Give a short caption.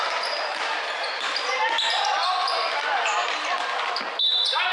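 Sound of a youth basketball game echoing in a large sports hall: continuous voices of players and onlookers calling out, with the ball bouncing on the court.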